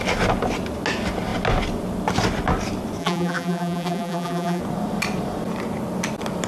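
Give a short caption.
Kitchen utensils knocking and scraping against a food processor bowl and a metal baking sheet while energy-ball mixture is scooped out.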